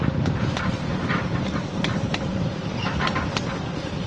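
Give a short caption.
Mason's trowel and a hoe scraping and scooping sand while levelling the bottom of a beam trench.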